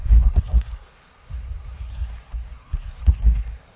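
Computer keyboard being typed on: a slow, uneven run of key clicks with dull low thuds, pausing briefly about a second in.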